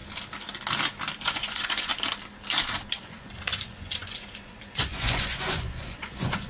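Packaging and a small plastic RC gearbox being handled: irregular clicks, clatters and rustles, with a longer rustle a little past halfway.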